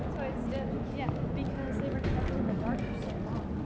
Londres, Royaume-Uni - National Gallery
Inside the National Gallery, Zoom H6
UK, 15 March 2016, 15:30